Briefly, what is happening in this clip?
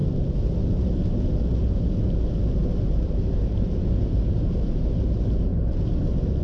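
Steady low rumble of road and engine noise inside a car cruising at expressway speed on a rain-soaked road, with a fainter hiss of tyres on the wet surface.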